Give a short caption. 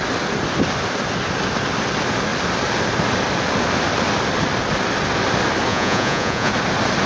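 Heavy rain and strong wind around a moored sailboat, a steady rushing hiss.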